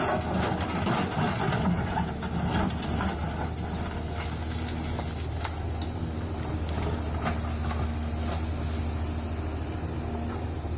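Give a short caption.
XCMG XE230C crawler excavator's diesel engine running steadily under digging load.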